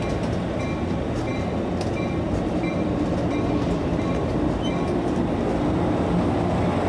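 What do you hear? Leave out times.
Amtrak Pacific Surfliner bilevel passenger cars rolling slowly past along the platform, wheels rumbling on the rails.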